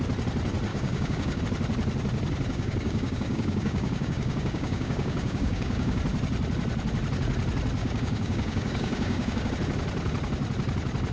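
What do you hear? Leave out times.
CH-47 Chinook's tandem rotors turning with the helicopter running on the ground: a loud, steady, rapid chop of blade slap with a deep rumble beneath.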